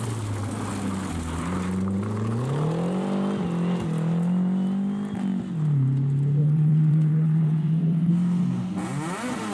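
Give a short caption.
Rally car engines revving hard as several cars drive past one after another, the pitch climbing through each gear and dropping at every gear change.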